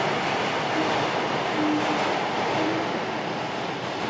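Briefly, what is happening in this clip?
Taiwan Railway EMU700 electric multiple unit pulling out of an underground station.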